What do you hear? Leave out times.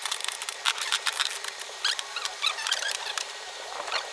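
Small clicks and knocks as hands work a steel shovel blade on its wooden handle and handle tools and bolts.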